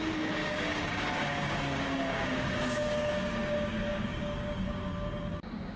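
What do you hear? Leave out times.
Electric locomotive hauling an Intercity train past the platform.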